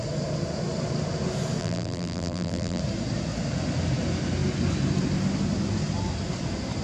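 A steady low mechanical rumble, like a motor running, holding at an even level.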